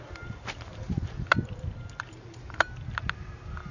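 Footsteps and movement on loose rubble and stones: a handful of sharp clicks and crunches spread through, over a low rumble.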